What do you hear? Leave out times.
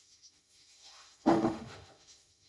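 Butter and oil sizzling and crackling in a nonstick pan as spoonfuls of cauliflower fritter batter are dropped in from a metal spoon.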